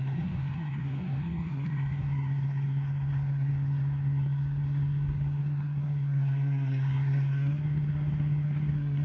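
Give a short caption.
Heavy diesel earthmoving machinery running.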